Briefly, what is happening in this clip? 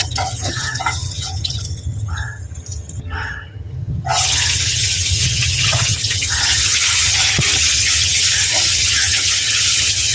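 Hot oil sizzling and crackling in a nonstick frying pan as a tempering of urad dal, cumin, dried red chillies and curry leaves fries while being stirred.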